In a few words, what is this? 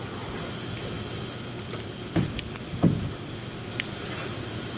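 tool handling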